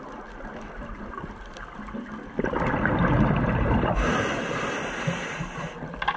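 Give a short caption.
Scuba diver breathing through a regulator underwater: a short hiss of each inhale.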